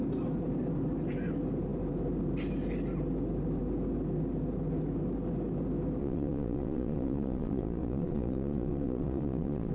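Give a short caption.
Steady cabin noise inside an Airbus A320-214 in flight: the CFM56 turbofans and rushing airflow heard from a window seat.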